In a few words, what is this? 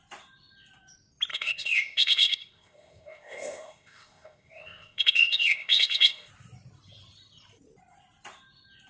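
bulbul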